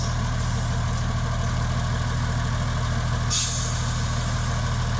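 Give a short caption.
Mk48 narrow-gauge diesel locomotive idling steadily while standing at the head of its train.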